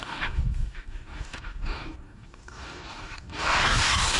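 Scattered footsteps and light knocks, then a scraping hiss lasting about a second near the end, cut off by a sharp knock.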